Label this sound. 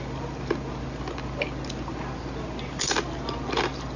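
chewing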